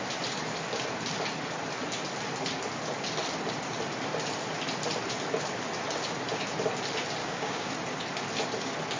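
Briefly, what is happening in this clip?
Steady rain: a dense, even hiss with many individual drops ticking close by at irregular moments.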